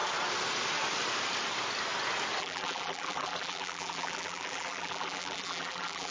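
Steady din of many scooter and motorcycle engines running together in a packed crowd of bikes.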